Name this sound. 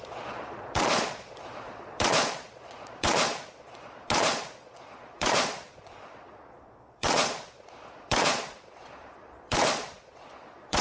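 handgun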